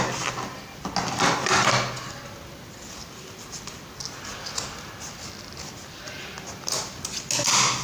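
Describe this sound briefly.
Scissors snipping thread and fabric being handled at the sewing machine.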